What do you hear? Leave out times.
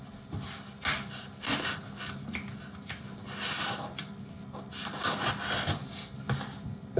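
Styrofoam shipping box being cut and worked open with a dull knife: scattered sharp clicks and scrapes of the blade on tape and foam.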